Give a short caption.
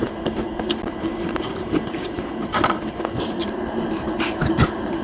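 Close-miked chewing and biting of wet clay paste made from clay pots.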